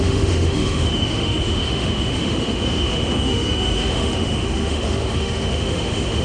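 Foundry sand-handling machinery running: a belt conveyor carrying green sand and a rotating drum give a dense, steady rumble with a constant high whine over it. The low rumble eases slightly about a second in.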